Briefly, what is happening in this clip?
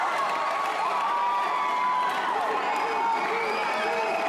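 A high school basketball crowd in a gym cheering and yelling at a buzzer-beating, game-winning dunk.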